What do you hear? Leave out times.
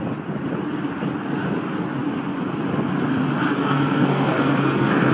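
Twin-engine turboprop airliner passing low overhead, its engine and propeller drone growing steadily louder.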